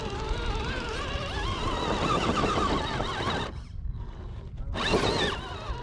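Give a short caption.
Electric whine of the RC crawler's brushed 540 motor and geartrain, rising and falling in pitch with the throttle.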